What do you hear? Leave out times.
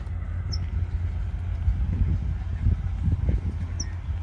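Wind buffeting the camera microphone.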